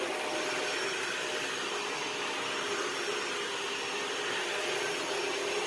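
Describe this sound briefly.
Dyson DC41 Animal Complete ball-type upright vacuum cleaner running steadily, its motor giving a steady whine over a constant rush of air.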